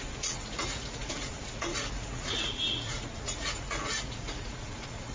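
Slotted metal spatula scraping and clicking against a steel kadhai as chopped onions are stirred, over the steady sizzle of the onions frying in hot mustard oil; the onions are almost done. The clicks come irregularly, about seven in all, with a brief high squeak about halfway.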